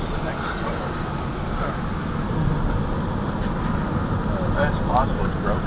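Steady low road and engine rumble from a Ford Freestyle, heard from inside its cabin as it drives along a city street.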